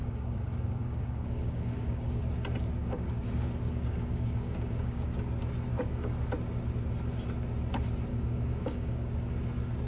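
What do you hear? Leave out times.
Steady low hum, with a few sharp clicks and light metallic rattling as wire leads and a screwdriver are worked into the screw terminals of an electrical control panel.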